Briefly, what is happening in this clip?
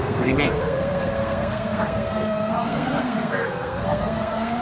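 Freestyle FPV quadcopter's brushless motors whining in flight, the pitch rising and falling with throttle. The quad runs Betaflight 4.0.6 with a "high performance" filter tune.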